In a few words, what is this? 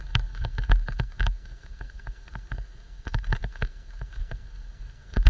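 knocks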